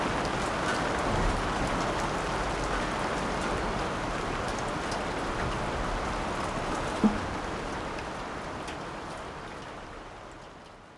spring rain and thunder, early evening in the backyard
(Sony PCM D50)